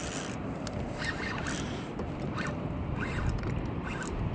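Steady wash of water and wind around a kayak, with a few short, faint, high calls scattered through it.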